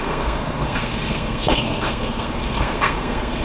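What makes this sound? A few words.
playing cards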